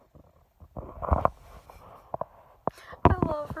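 Light scratching and fabric rustling as a cat paws at a quilted bedspread, with a louder rustling thump about a second in.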